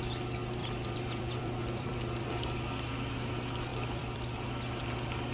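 Small electric motor of a miniature homemade concrete mixer running steadily, spinning the empty drum: a steady low hum under an even whirring noise.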